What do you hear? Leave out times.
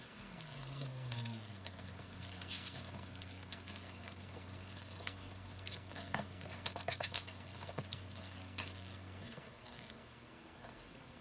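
Hands handling a hand-bound notebook on a wooden workbench: scattered light taps, clicks and paper rustles as the pages and cover are pressed and worked.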